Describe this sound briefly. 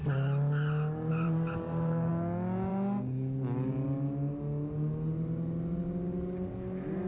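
Two cars, a Nissan sedan and a 10th-generation Honda Civic automatic, holding revs at a drag-strip start line.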